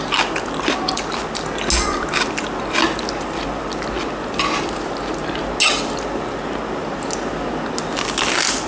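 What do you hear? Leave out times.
Close-miked eating sounds: wet chewing and irregular crisp crunches as bean sprout rice and stuffed cucumber kimchi (oi-sobagi) are bitten and chewed.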